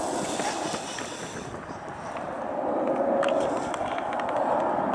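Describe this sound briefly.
Jet engine noise of a Boeing 747 passing low overhead.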